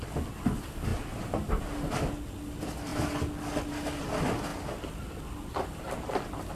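Craft supplies and their packaging being handled during an unboxing: rustling with scattered clicks and knocks.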